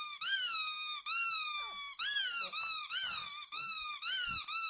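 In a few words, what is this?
squeaky toy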